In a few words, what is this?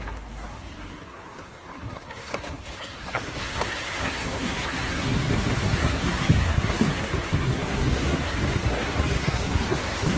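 car engine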